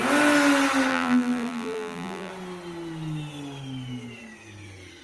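Wood router mounted in a homemade router table starting up at once because it was plugged in with its switch left on, quickly rising to full speed, then winding down in a long, steadily falling whine after it is unplugged about a second in.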